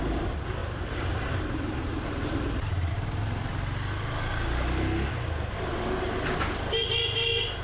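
Motorcycle engine running at low speed through narrow lanes, with a short vehicle horn toot near the end.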